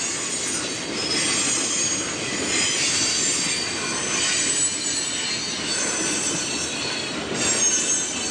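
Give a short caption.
Freight train of tank cars and covered hoppers rolling past, steel wheels on the rails with a steady high-pitched squeal.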